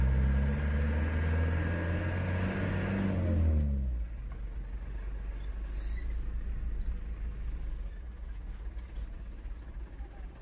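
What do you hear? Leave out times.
Old light truck's engine pulling away from a standstill, its revs climbing and dropping several times as it works through the gears.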